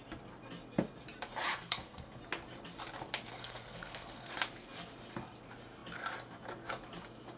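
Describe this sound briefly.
Gloved hands handling a trading-card box and its cards.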